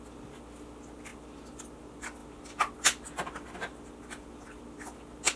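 Hands handling takeout containers and utensils at a table: scattered light clicks, taps and scrapes, with a few sharper clicks about two and a half seconds in and again near the end.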